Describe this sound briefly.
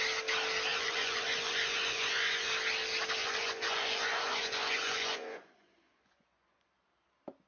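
Pressure washer spraying a jet of water onto a screen-printing frame's mesh, rinsing off ink remover and haze-remover gel: a loud steady hiss of spray over a steady pump hum.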